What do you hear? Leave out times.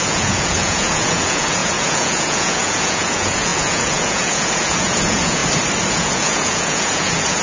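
Steady rain falling on leaves and ground, an even hiss.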